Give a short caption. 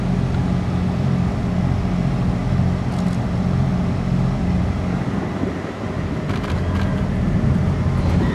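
Steady low engine drone, like a nearby running engine or generator.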